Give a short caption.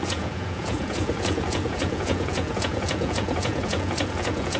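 Turnip being slid back and forth over a hand mandoline slicer's blade, each pass a sharp slicing stroke in a quick, even rhythm, over a steady low hum.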